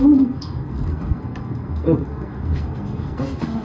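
A person's short, low hum-like voice sound at the start, then quieter table sounds of people eating by hand: faint scattered clicks and rustles.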